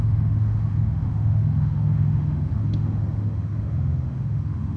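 Golf cart running, a steady low hum that eases off slightly near the end, with one short tick about three seconds in.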